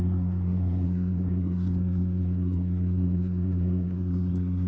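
An engine running steadily at constant speed, a low even hum that does not rise or fall.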